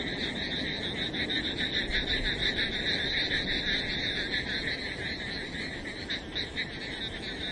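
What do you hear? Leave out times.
A dense chorus of many frogs calling continuously, a fast pulsing trill over a steady low wash.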